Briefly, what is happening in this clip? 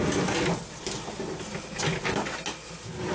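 A utensil scraping and clinking against a skillet and a ceramic bowl as stew is spooned from the pan into the bowl.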